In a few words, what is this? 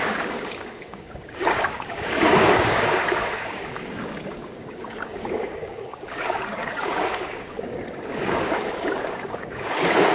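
waves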